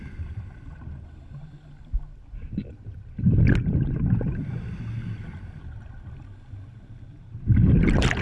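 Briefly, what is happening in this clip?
Scuba regulator breathing heard underwater.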